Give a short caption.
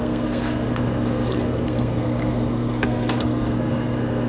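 Steady low electrical hum with faint clicks and rustles of a trading card being handled and slid into a clear plastic sleeve.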